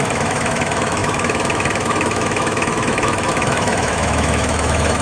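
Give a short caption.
Mitsubishi 4D56 four-cylinder diesel engine idling steadily, running well on its newly fitted timing belt.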